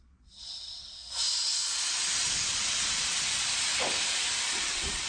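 Compressed air hissing out of the rear air-ride suspension bags as they are deflated to lower the truck to ride height. A softer hiss starts about half a second in, then turns into a loud, steady hiss half a second later that eases off slightly near the end.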